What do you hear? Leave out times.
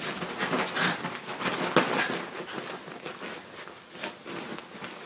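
A ferret and a small dog wrestling on a duvet.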